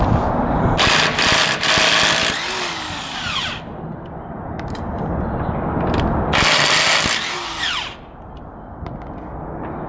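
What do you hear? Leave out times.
Cordless power tool spinning out a car's wheel bolts in four separate runs.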